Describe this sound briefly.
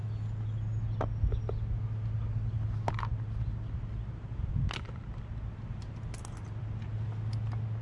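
Hubcap being worked off a lawn mower's plastic wheel: scattered sharp clicks and snaps, over a steady low hum.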